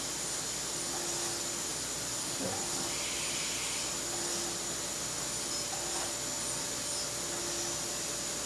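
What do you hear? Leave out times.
Okamoto PSG-52DX surface grinder running.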